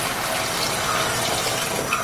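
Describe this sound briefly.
Hot water poured in a steady stream from a glass measuring jug into a pot of thick rice-flour paste, thinning it.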